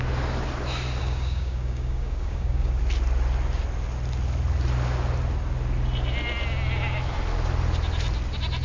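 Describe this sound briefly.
Sheep bleating several times over a low, steady drone.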